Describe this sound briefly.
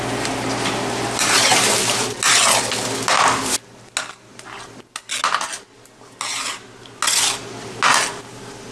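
Metal utensils scraping and clinking against cooking pots as tteokbokki is stirred and scooped.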